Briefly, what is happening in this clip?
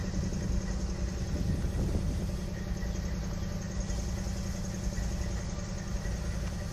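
Diesel-electric freight locomotives idling at rest, the nearest a Norfolk Southern SD70M-2 with its EMD 710 V16 diesel.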